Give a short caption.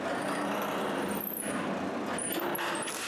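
Drill press running and boring into a block of glued-up maple.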